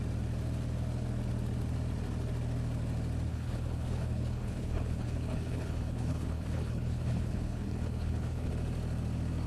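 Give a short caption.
Motorboat engine running at a steady, unchanging speed: a loud, even low hum.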